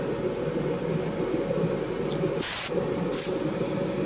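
Steady low rushing background noise, with a brief sharp hiss about two and a half seconds in and a faint click just after.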